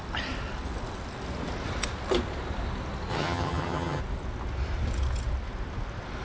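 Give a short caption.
Steady low rumble of a bicycle ride on a road.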